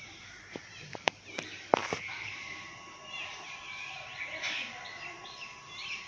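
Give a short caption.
Wooden spoon knocking and scraping against a metal pot while curd is stirred into a thick masala.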